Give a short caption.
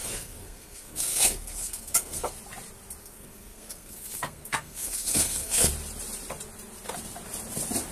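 Dry leaves and debris rustling and crackling as they are handled and stepped on, with scattered sharp knocks and clicks.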